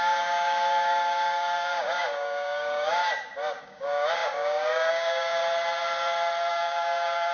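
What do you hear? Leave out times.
Steam locomotive's chime whistle blowing long, multi-toned blasts, broken by two short gaps early on, with the pitch sliding up and down where blasts start and end.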